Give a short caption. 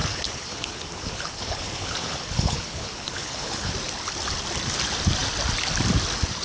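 Wind buffeting the microphone in uneven gusts, over small waves lapping on a pebbly lakeshore.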